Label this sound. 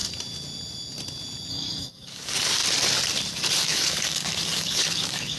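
rustling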